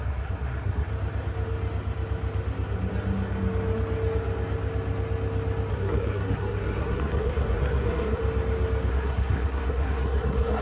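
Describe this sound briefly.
Forklift engine running steadily, with an evenly pulsing low drone and a steady whine over it. It grows slowly louder.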